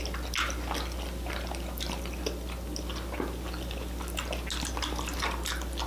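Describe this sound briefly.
Close-miked eating of spaghetti and meatballs: wet chewing and slurping of noodles, broken by scattered small sharp mouth clicks and smacks.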